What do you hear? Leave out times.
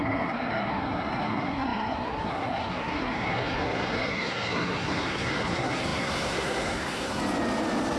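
Twin-engine jet airliners on final approach passing low overhead: a continuous loud turbofan engine noise with high whining tones that slowly glide in pitch.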